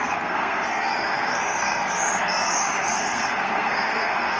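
Small birds chirping in quick, repeated rising-and-falling calls over a steady background hiss.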